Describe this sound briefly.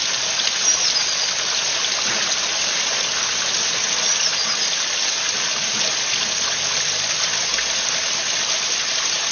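Small garden stream trickling over low stone cascades: a steady, even rush of running water.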